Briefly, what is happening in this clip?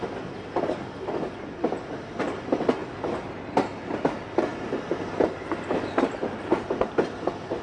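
A moving passenger train heard from on board the 14 Down Awam Express: a steady rumble with the wheels clattering over rail joints in a quick, uneven run of sharp clacks.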